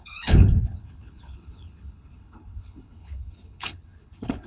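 Heavy steel engine-bay cover panels of a Tata Hitachi EX210 excavator being handled, with a loud metal thud about half a second in and several sharper knocks near the end.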